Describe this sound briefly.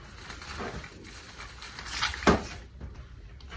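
Soft rustling and crinkling of flower stems, petals and leaves as a pink tulip stem is worked into a vase arrangement.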